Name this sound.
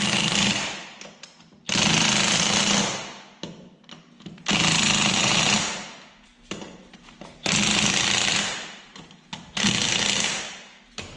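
impact wrench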